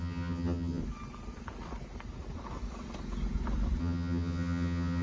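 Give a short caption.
Small car's engine running steadily at low revs as the car creeps along in low gear, heard from inside the cabin.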